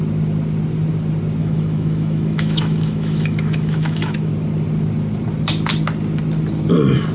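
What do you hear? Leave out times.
A steady low machine hum, with scattered clicks and plastic crinkles from a new hot-sauce bottle being opened and its plastic seal pulled off and handled.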